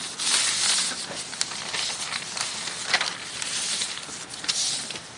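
Sheet of calligraphy paper rustling and sliding as it is handled and shifted, with a few light clicks and a sharper tap near the end.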